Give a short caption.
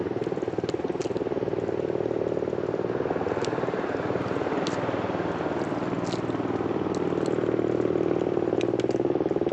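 An engine hums steadily, its tone wavering slowly, with scattered small clicks and crackles from hands handling a fish wrapped in a cloth.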